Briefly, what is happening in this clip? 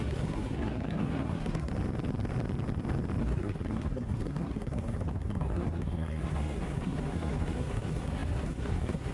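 DJI Phantom 2 quadcopter's motors and propellers buzzing steadily, mixed with wind rushing over the camera's microphone.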